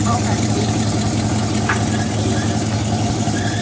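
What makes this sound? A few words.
car engine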